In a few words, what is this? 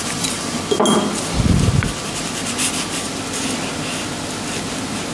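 tools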